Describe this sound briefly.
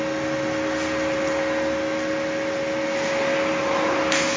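Steady two-tone electrical hum.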